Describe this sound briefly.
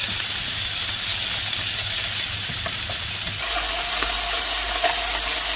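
Plastic bag rustling as kimchi is lifted out of a container.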